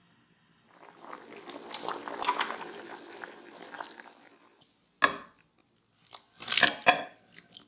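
Saucepan of water with potato cubes bubbling at a rolling boil. About five seconds in it gives way to a few short, sharp splashes and knocks as the boiled potato cubes go into a glass bowl of cold water.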